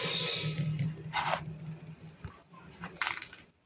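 Raw rice grains poured from a steel tumbler into a steel bowl of whole urad dal, a grainy hissing rattle lasting about a second and a half, followed by two short rustles of grain.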